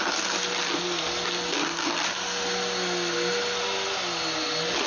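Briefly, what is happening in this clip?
Bissell upright vacuum cleaner running over carpet, its motor tone wavering as it is pushed back and forth.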